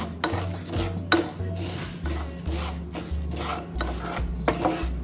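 Wooden spatula scraping and stirring whole spices and black salt as they dry-roast in a pan: a steady rasping scrape with a sharp knock about once a second.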